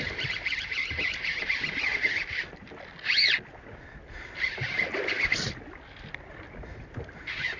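Saltwater fly reel's drag buzzing in several bursts as a hooked kahawai runs and pulls line off, with a short whine sweeping up and down in pitch about three and a half seconds in and again near the end.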